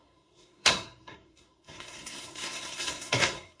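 A metal spoon set down with a sharp clack about a second in, then about two seconds of crinkly rustling and light clatter as things on the kitchen counter are handled.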